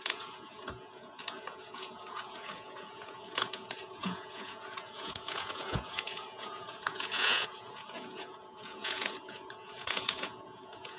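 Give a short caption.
Plastic packaging being cut with scissors and pulled open by hand, with irregular crinkling, crackling and tearing.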